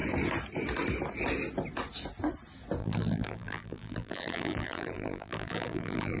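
A baby drinking milky tea from a glass held to his mouth: faint sipping with many small irregular clicks.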